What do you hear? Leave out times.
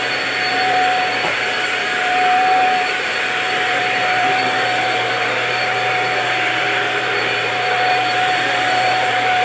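Cordless stick vacuum cleaner running steadily over a rug, a constant motor whine over airflow noise.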